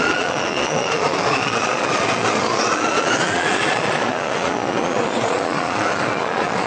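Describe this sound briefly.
Several electric RC touring cars racing together, their motors whining and gliding up and down in pitch as they accelerate and slow through the corners.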